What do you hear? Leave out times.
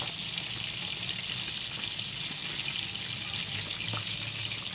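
Whole fish shallow-frying in hot oil in an aluminium wok: a steady sizzle with a faint crackle, and a low hum underneath.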